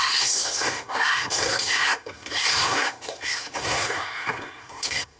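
Metal spatula scraping and stirring around the inside of a metal kadai of thin curry gravy, a steady run of scrapes about one or two a second, with one sharp knock near the end.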